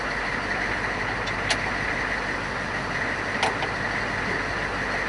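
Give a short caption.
Humvee diesel engine idling steadily, with a few light knocks of gear being handled.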